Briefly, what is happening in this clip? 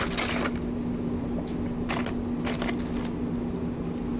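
Paper crinkling and rustling as it is handled, in a few short, quiet bursts.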